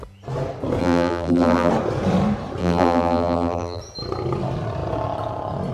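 Lion roaring at length, with a short break about three and a half seconds in.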